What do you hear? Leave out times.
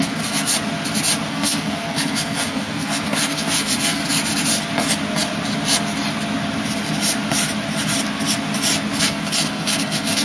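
Graphite pencil scratching across paper in many short, irregular strokes while sketching, over a steady low hum.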